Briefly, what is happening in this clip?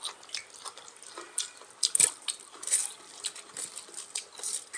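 Eating curry and rice by hand: wet squishing and smacking as fingers mix oily mutton curry into rice, with lip-smacking chewing, a dense run of sharp irregular wet clicks.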